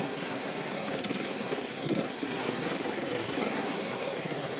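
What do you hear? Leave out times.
Briggs & Stratton Intek 15.5 HP single-cylinder OHV engine (Powerbuilt 500cc) running steadily on its first startup, with no throttle cable fitted.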